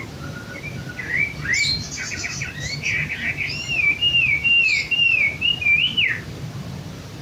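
Caged Chinese hwamei singing: scattered rising whistled notes build into a varied phrase, then a run of about six repeated down-slurred whistles that stops shortly before the end.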